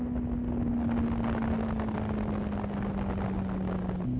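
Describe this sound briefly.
Kawasaki Z800's inline-four engine heard from a camera mounted on the bike while riding.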